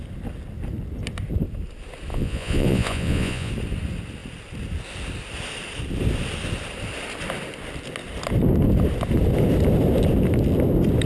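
Wind rushing and buffeting on the camera microphone, jumping abruptly louder about eight and a half seconds in and staying loud, with a few sharp clicks.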